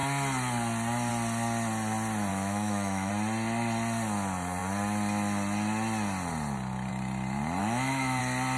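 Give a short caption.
Chainsaw running at high speed while cutting through a felled tree trunk, its pitch wavering with the load.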